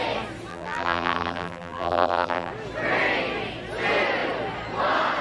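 A large crowd shouting a countdown together: six loud calls, about one a second, counting down to the lighting of the Christmas tree.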